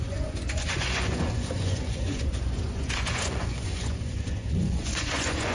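A damp, gritty sand-cement lump crunching and crumbling as it is squeezed apart by hand, with grit showering down. It comes in grainy bursts about a second in, at about three seconds and near the end.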